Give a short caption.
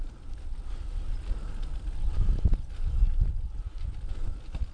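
A bicycle ridden over a rough, cracked tarmac path.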